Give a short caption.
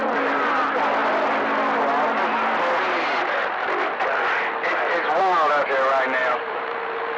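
CB radio receiver on channel 28 carrying unintelligible voices through a hiss.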